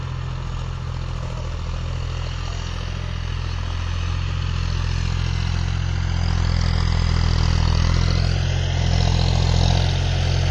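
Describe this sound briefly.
Farm tractor's diesel engine running steadily under load while tilling soil.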